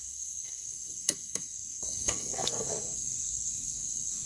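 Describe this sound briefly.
A steady, high-pitched chorus of insects, with a few faint clicks and knocks.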